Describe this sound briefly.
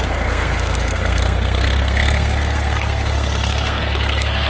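IMT 539 tractor's three-cylinder diesel engine running steadily while pulling a mouldboard plough through the soil.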